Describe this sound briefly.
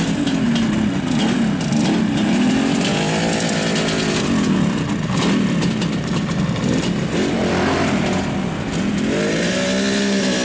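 Kawasaki Mach III 500SS H1C's two-stroke three-cylinder engine revving as the motorcycle rides off, its pitch rising and falling several times through the gears.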